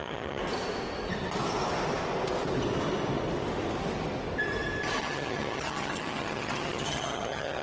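Badminton rally in a reverberant sports hall: several sharp smacks of racket strings hitting the shuttlecock, with brief squeaks of shoes on the court floor.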